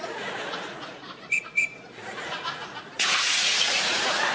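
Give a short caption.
A few sharp clicks and some laughter.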